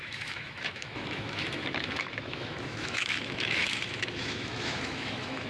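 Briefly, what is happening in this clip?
Rustling and crinkling of plastic sheeting and debris being handled close to the microphone as remains are gathered by hand from an opened coffin, with scattered clicks.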